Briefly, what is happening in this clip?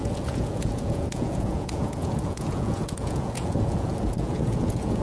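Wood fire crackling in a fireplace: many sharp, irregular pops and crackles over a steady, low rushing noise.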